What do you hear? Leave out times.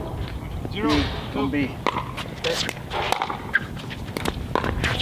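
Pickleball paddles striking a plastic ball: sharp pops repeating irregularly through the rallies, with short shouts and voice sounds between shots.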